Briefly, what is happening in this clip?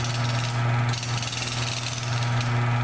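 Wood lathe turning a cast epoxy-resin and sprinkle disc: a steady motor hum under the scraping of a turning tool cutting the resin, with occasional clicks.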